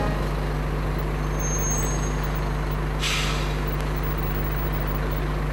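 Setra double-decker coach running at low speed, faint and steady, with one short air-brake hiss about three seconds in.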